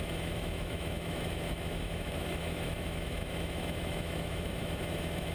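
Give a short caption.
Engine and pusher propeller of a weight-shift microlight trike running steadily in level flight, a constant-pitch drone mixed with rushing wind noise.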